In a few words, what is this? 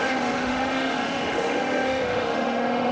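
car engine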